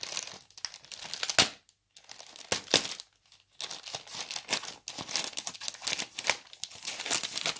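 White plastic poly mailer bag crinkling and rustling as it is handled and cut open with scissors, in irregular crackles with a couple of sharper loud crackles about one and a half and two and a half seconds in.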